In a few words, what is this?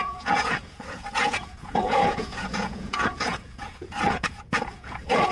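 ladle scraping pot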